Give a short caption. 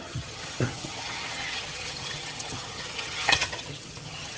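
Sautéed vegetables in oil scraped with a spatula out of a frying pan into a pot of hot chicken broth: a soft hiss as they go in, with a few light knocks of the spatula against the pan.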